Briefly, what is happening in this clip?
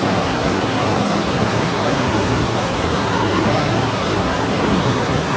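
Fast river water rushing steadily over a shallow, rocky riffle: an even, unbroken hiss.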